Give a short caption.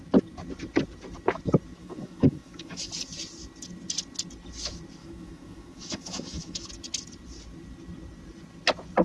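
Wood being handled: scattered knocks and clatters of plywood panels and a long wooden batten.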